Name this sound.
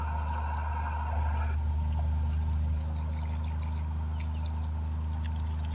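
running water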